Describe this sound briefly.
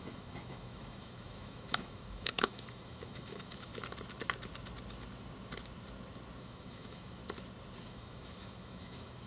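Scattered small clicks and taps of fingertips and a gelatin filter sheet being pressed into the rear filter holder at the bayonet mount of an Irix 15mm lens.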